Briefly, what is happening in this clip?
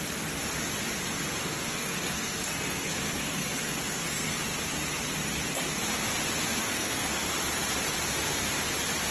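Steady rushing noise at an even level throughout.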